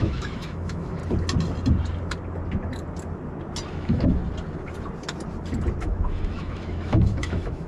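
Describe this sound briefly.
Boat engine idling with a low steady hum, under scattered short knocks and clicks.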